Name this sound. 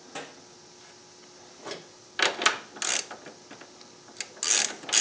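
ratchet wrench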